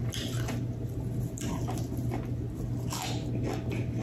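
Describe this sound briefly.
A person chewing and crunching food close to the microphone, with irregular crisp crunches and a few louder bites standing out.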